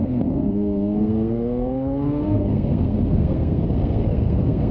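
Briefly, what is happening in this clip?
Lamborghini Aventador LP700-4's V12 engine and exhaust, heard close up at the car's rear. It accelerates in several pulls, rising in pitch with brief breaks at the upshifts, and falls away in long glides as the car slows between pulls.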